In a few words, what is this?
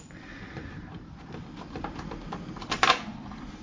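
ratchet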